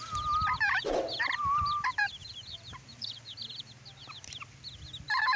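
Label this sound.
lorikeet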